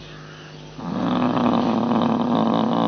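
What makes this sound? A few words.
human voice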